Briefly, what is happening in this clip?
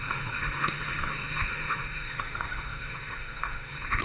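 Royal Enfield single-cylinder motorcycle running at low speed on a rough dirt road, a steady low rumble.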